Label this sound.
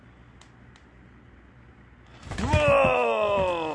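serval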